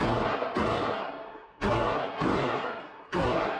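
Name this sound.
pistol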